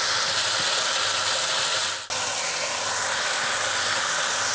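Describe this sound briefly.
Sliced potatoes frying in a pan, a steady sizzle with fresh fenugreek leaves heaped on top.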